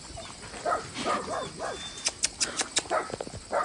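A dog snuffling at the ground and crunching dry kibble, faint, with a quick run of sharp crunches about halfway through.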